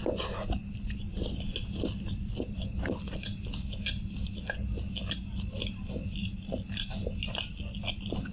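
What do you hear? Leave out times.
A person chewing and crunching crisp fried street snacks, puri shells and samosa.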